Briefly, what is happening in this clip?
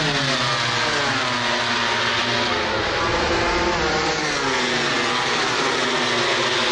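Several racing motorcycles passing at high revs, their engine notes overlapping and continually rising and falling in pitch as the bikes go by and shift gear.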